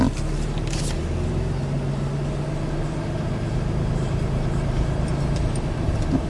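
A 2014 Ram's 6.7-litre Cummins turbo-diesel inline-six, heard from inside the cab, running steadily at low revs as the truck pulls away and rolls slowly.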